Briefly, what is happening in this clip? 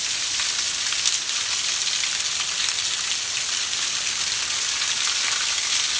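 Heavy rain pouring down, a steady loud hiss, with water spilling over a roof gutter that is clogged and overflowing.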